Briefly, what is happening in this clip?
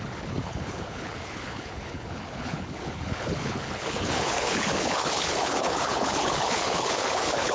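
Water rushing and splashing along the hull of a J/24 sailboat under way, with wind buffeting the microphone.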